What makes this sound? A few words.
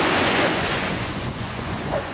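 ocean surf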